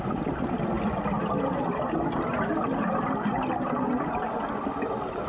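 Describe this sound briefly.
Scuba diver breathing through a regulator underwater.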